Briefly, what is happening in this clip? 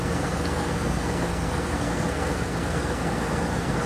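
The RV's engine idling steadily, with a stream of rusty water gushing out of a cooling-system hose and splashing below it. The engine is pushing rusty water out of its cooling system during a flush, a sign that the inside is being cleaned out.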